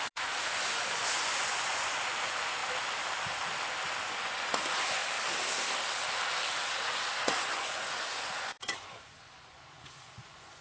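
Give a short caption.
Vegetables sizzling loudly in a hot wok as they are stir-fried, with scattered sharp clinks of a metal spatula against the wok.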